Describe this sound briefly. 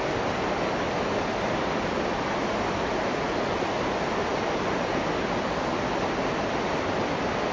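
Steady, even rushing noise of water, with no separate sounds standing out.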